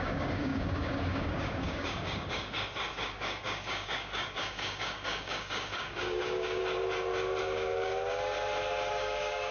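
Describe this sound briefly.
Narrow-gauge steam locomotives running with trains, sounding long steady whistle blasts.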